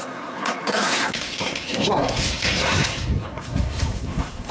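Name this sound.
frying pan, dogs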